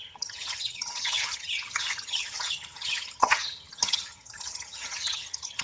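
Wet squelching and squishing as a hand kneads marinated chicken pieces and sliced shallots in a stainless steel bowl, with one sharper knock about three and a half seconds in.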